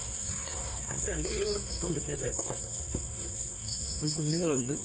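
Steady high-pitched night chorus of crickets, with short chirps coming in groups of three or four. A voice speaks briefly twice over it.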